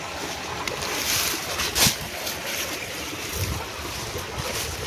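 Steady rushing noise of wind on the microphone, with a single sharp knock about two seconds in.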